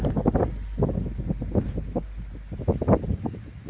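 Wind buffeting the microphone: a low rumble with scattered crackles and rustles, easing near the end.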